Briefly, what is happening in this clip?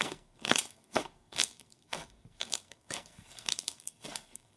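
Inflated slime of coated clear base mixed with Bingsu beads, squished and pressed by hand.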